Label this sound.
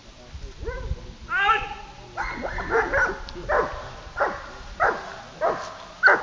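dog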